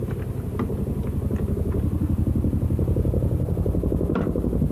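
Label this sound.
engine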